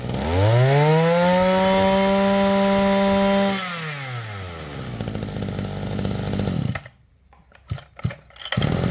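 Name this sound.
brush cutter engine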